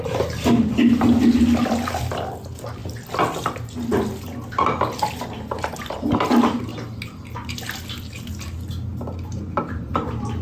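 Water poured from a mug over soapy plastic aquarium plants and a castle ornament, splashing in several uneven bursts as it rinses them off, quieter near the end.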